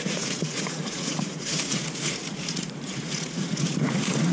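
Soft rustling and crunching of dry reeds and snow against rubber waders as the wearer shifts, with a few faint clicks.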